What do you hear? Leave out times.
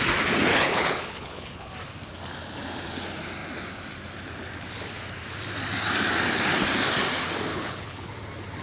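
Waves washing onto a shore.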